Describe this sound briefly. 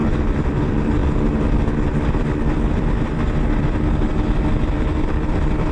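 Honda RS150R's single-cylinder engine held at high revs at speed, its pitch climbing slowly and steadily as the bike builds toward top speed, over a steady rush of wind noise.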